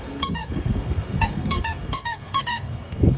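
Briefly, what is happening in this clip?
A squeaky dog toy squeezed by hand, giving about ten short, high squeaks.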